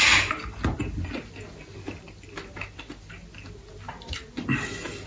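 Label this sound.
beer can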